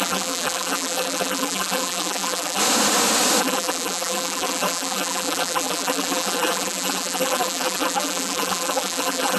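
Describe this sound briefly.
Waterfall pouring down a rock face and splashing onto the rocks below, a steady rushing of water that does not change.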